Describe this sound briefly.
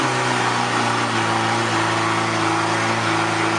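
Mitsubishi Triton pickup's diesel engine held at high revs during a burnout, rear tyres spinning with a hissing screech.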